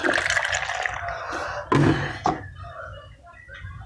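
Milk pouring from a plastic gallon jug into a cup, a splashing stream for about two seconds. Then come two sharp knocks about half a second apart.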